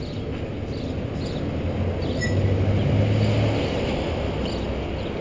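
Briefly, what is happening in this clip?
Street traffic heard from a bicycle: wind noise on the microphone and the low hum of motor vehicles.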